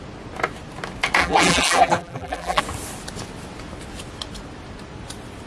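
Hunkydory paper trimmer cutting card: a few clicks, then a short rasp as the blade is run through, about one and a half seconds in. Light ticks and paper handling follow as the trimmed piece is lifted away.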